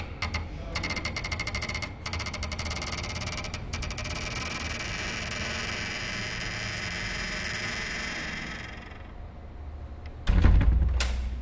Poznań, downtown, imperial castle, coatroom in a stairwell - door solo
while waiting for company, i performed a short solo :) with the door of a coatroom, interesting acoustics of the stairwell
Poznań, Poland, September 2010